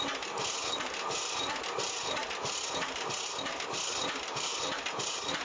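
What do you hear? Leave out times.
A 1905 Reid 15-horsepower two-cycle hot-tube oilfield engine running steadily, its single cylinder firing in an even beat of exhaust strokes.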